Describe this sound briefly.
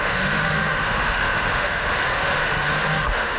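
Sea-Doo jet ski running steadily at speed, its engine and jet drone mixed with wind on the microphone, with a few brief thumps.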